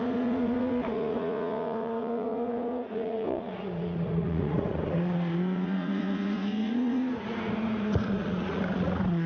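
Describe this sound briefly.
Racing touring-car engines at full throttle, revving hard as the cars pass.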